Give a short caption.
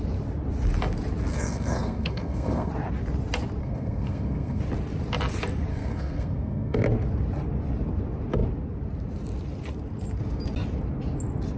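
A laptop set down on a wooden table: a double knock.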